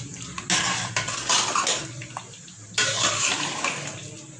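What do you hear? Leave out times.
Spatula stirring a thin potato curry in a metal pot, scraping and knocking against the pot in irregular strokes, with the liquid sloshing.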